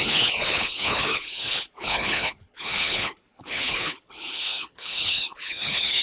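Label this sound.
barn owl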